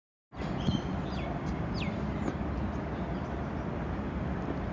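Outdoor ambience that cuts in after half a second of silence: a steady low rumble of background noise, with a sharp knock just under a second in and a few short bird chirps over the next second.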